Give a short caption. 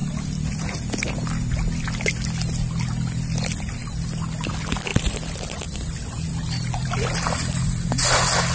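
Water sloshing around the legs of a person wading in a shallow pond.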